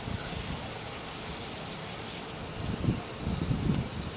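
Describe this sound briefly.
Garden hose spray nozzle running, a steady hiss of water spraying onto a concrete dock, with a few low thumps and a brief click late on.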